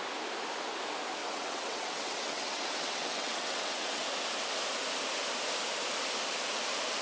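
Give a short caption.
Eagle Creek rushing through a narrow canyon and over a small waterfall.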